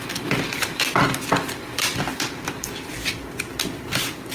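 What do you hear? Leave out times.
Tarot cards being handled on a table: faint, irregular clicks and snaps of card against card.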